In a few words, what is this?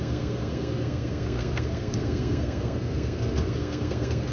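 machine hum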